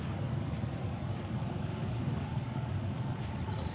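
Steady low outdoor background rumble, with no distinct calls standing out.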